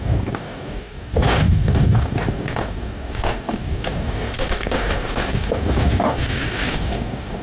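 Plastic shrink wrap being torn and peeled off a sealed box of baseball trading cards: faint crinkling with small crackles and snaps, starting about one and a half seconds in.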